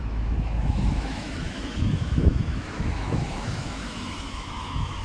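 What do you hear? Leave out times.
Road traffic.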